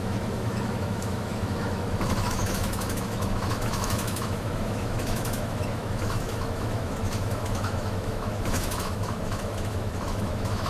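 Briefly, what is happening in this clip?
A city route bus running along the road, heard from inside the cabin near the front: a steady engine and road hum.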